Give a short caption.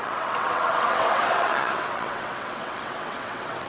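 Road noise of a car driving.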